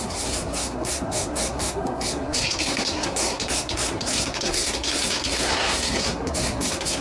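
Aerosol can of spray adhesive hissing as it is sprayed, in a quick series of short spurts.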